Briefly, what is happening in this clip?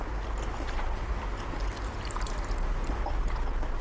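A person slurping up a mouthful of boat noodles.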